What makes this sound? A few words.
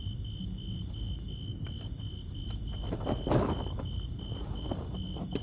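insects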